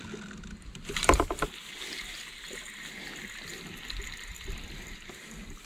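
A small crappie splashing briefly at the water's surface as it is reeled to the boat near the end, over faint water noise. A louder rattling knock comes about half a second in.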